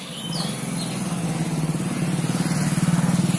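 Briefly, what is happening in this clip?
Street ambience with birds chirping, including a quick run of repeated descending notes.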